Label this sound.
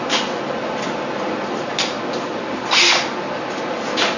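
handling noise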